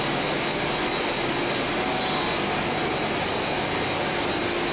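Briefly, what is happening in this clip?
Motor-driven reciprocating ammonia refrigeration compressors running: a loud, steady machinery drone with a constant hum.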